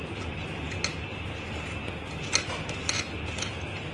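A metal spoon spreading glaze on cookies on a paper plate, making a few light clicks and scrapes, over a steady low background rumble.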